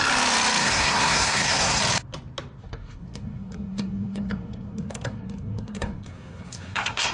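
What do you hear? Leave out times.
Ratcheting wrench clicking as it is worked back and forth on a bolt, in runs of quick, evenly spaced clicks.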